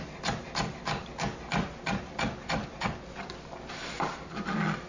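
Chef's knife dicing a green bell pepper on a plastic cutting board, even chopping strokes about three a second that stop about three seconds in. A single knock and a brief scraping sound follow near the end.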